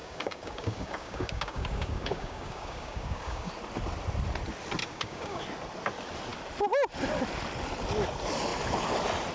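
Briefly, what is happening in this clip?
Wind buffeting the microphone and water rushing along the hull of a small sailboat under sail, an uneven rumbling hiss with a few light knocks from the deck gear.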